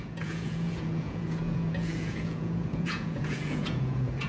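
Metal trowel scraping and rubbing decorative silk-effect paint across a panel in short repeated strokes, over a steady low hum.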